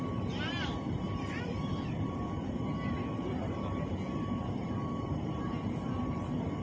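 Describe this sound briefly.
Airliner cabin noise during the climb after take-off: the steady rush of engines and airflow heard from inside the passenger cabin, with a faint steady high whine over it.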